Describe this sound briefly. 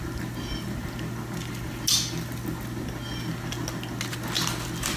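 A person eating shrimp from a seafood boil: close chewing and biting.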